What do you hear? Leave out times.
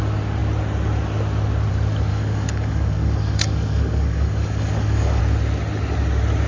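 A boat engine running steadily nearby, a low rumble with a constant hum.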